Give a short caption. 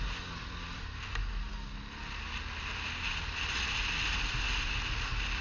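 ATV engine running while the quad rides over loose volcanic sand and gravel.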